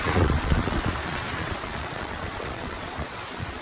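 Floodwater splashing and hissing as a Toyota Fortuner drives through it, its tyres throwing up spray; the loudest surge comes in the first second.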